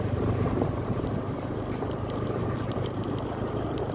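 A vehicle's engine running steadily while on the move, with road and wind noise and scattered faint clicks.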